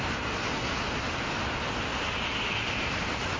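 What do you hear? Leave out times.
Shinkansen bullet train passing through a station at high speed without stopping.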